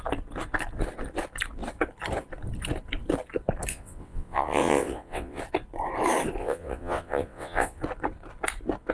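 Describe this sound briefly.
Close-miked biting and chewing of large steamed meat dumplings, with a steady run of small mouth clicks and smacks and a few louder mouth sounds.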